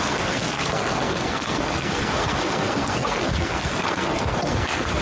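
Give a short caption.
Small waves lapping in shallow water, with a few light splashes and clicks.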